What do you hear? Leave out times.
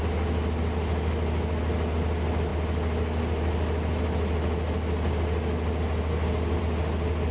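Large band sawmill running steadily as its blade saws through a big log: a loud, unchanging low hum with a steady higher drone over it.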